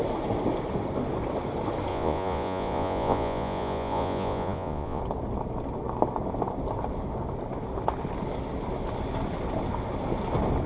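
Suzuki Jimny fording a shallow river at walking pace, then rolling out onto the stony riverbed. There is a steady rumble of water and tyres on rocks, with a few sharp knocks of stones against the vehicle, the loudest near the end.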